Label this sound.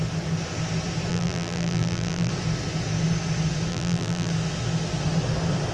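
jet engine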